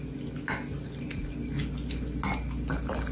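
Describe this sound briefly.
Wooden spatula stirring raw chicken pieces through a wet marinade in a ceramic bowl: faint squelching with a few light taps against the bowl.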